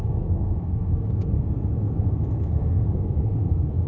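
Steady road and engine rumble inside a car's cabin while it cruises at highway speed.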